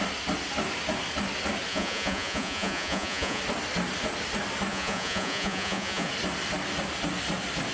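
FS Class 740 steam locomotive 740.297 running past, its exhaust chuffing in a steady rhythm of about three to four beats a second over a hiss of steam.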